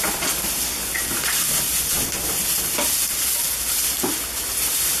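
Dry hay and straw rustling as it is tossed down and trampled by goats, with a couple of short knocks about three and four seconds in.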